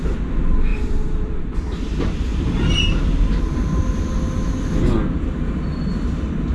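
Cabin of a moving double-decker bus: a steady low engine and road rumble with light rattles and a few faint brief squeaks.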